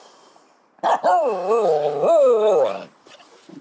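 Finnish Spitz giving a drawn-out vocal "talk", a whining call about two seconds long whose pitch rises and falls. It starts about a second in.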